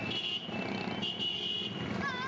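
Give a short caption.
Loud street crowd noise with many voices mixed with traffic.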